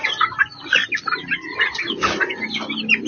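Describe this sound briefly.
Chickens clucking, a steady run of short calls one after another.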